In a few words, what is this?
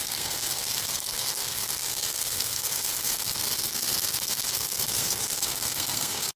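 frying food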